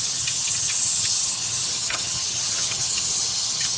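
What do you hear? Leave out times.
Pneumatic air wrench running steadily with a loud hiss of exhaust air, backing out a brake caliper bracket bolt.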